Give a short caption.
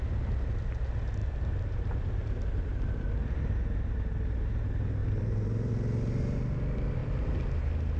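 2016 Honda Africa Twin's parallel-twin engine running under way, its pitch rising and falling several times as it accelerates and eases off, over a heavy low wind rumble on the camera microphone.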